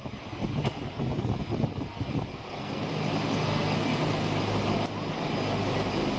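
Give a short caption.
Hakone Ropeway station machinery running as the gondola cabins roll through the terminal on the overhead wheels and track: a steady mechanical drone.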